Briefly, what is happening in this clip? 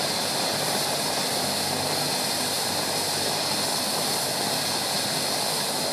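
Bell 427 helicopter's twin turboshaft engines running steadily on the ground after startup, with a steady high whine and no change in level.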